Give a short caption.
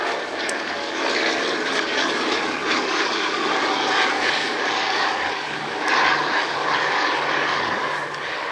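Consolidated PBY-5A Catalina flying boat in flight.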